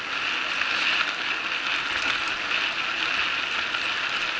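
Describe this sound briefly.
Electric bicycle riding over a forest dirt trail: tyres crunching and bike parts clicking and rattling, with the rolling noise growing steadily louder as the bike picks up speed from a standstill to over 30 km/h.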